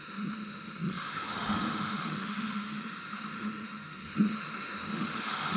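Wind buffeting the microphone in irregular gusts over a steady wash of small waves breaking on the beach.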